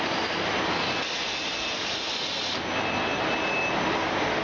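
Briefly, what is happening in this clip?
Machine-shop noise from CNC machines worked by an industrial robot arm.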